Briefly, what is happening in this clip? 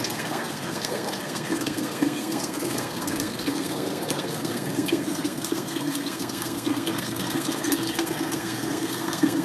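Water trickling and splashing in a tiered ceramic-pot garden fountain, spilling from one pot into the next.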